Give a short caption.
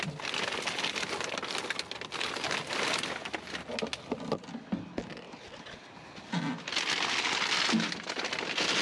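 Plastic bags and packaging rustling and crackling in irregular bursts as trash is shifted around by hand in a dumpster, with small knocks.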